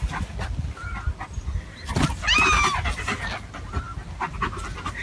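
A German shepherd panting softly, with one short high-pitched mew from a kitten about two and a half seconds in.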